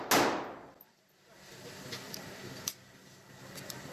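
Two quick shots from a locally made pistol being test-fired, about a third of a second apart, ringing off the brick walls and dying away within a second. A few faint clicks follow.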